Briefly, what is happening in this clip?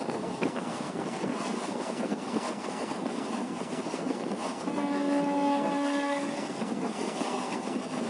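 Indian Railways passenger train running at speed, heard from the open coach doorway: a steady rush of wind on the microphone over the rolling of the train.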